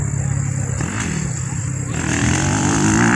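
Motocross dirt bike engine running on the track, its pitch wavering up and down with the throttle, getting louder from about halfway through as the bike comes closer.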